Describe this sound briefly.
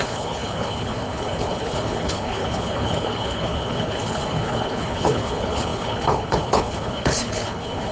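Steel cleaver chopping vegetables on a wooden cutting board.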